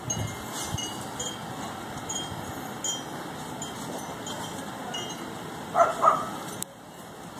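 Boston terrier gnawing at a whole green apple held between her paws, with two short, louder bites about five and a half seconds in. Faint high tinkling tones, like chimes, sound on and off throughout.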